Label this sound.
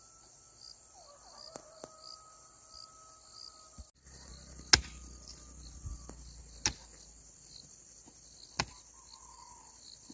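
insects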